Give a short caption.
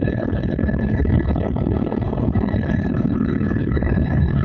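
Helicopter in flight heard from inside the cabin: a loud, steady drone of rotor and engine with thin, steady high-pitched whines on top.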